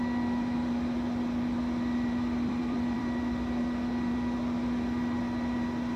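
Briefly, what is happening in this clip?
Robot vacuum cleaner running as it drives across a tiled floor.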